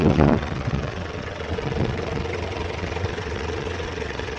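A vehicle engine idling steadily, a low even hum with a steady higher tone over it, after a short louder rush right at the start.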